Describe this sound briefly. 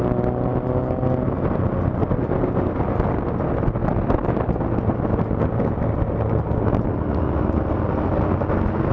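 Motorcycle engine running at road speed under heavy wind rush on the riding camera's microphone. The engine note rises and falls a few times with the throttle.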